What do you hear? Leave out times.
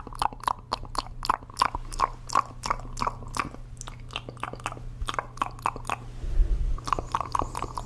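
Human mouth sounds, a fast run of tongue and lip clicks, pops and smacks, made into hands cupped around the mouth right at a microphone, with the cupped hands giving them a hollow tone.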